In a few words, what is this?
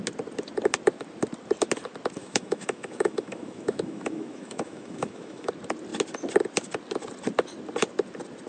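stylus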